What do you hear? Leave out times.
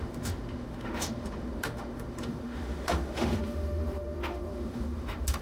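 Front-loading washing machine's stainless steel drum, holding one towel, spun by hand.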